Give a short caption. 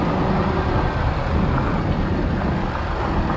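Volkswagen Atlas with its 3.6-litre VR6 driving steadily along a dirt road, heard from a GoPro suction-mounted on the outside of the vehicle: an even rumble of engine, tyres and wind.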